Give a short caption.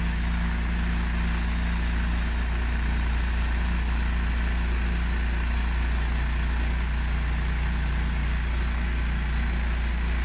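Large band sawmill running steadily, its motor and band blade cutting through a spruce log in a loud, even drone.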